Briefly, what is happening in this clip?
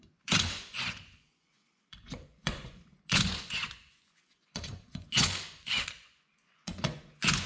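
Cordless impact wrench hammering in repeated short bursts with brief pauses between them. It is breaking loose the 14 mm bolts of a 168F small diesel engine's crankcase cover, one bolt after another.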